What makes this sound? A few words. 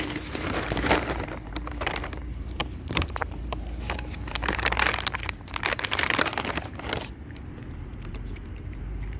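food bag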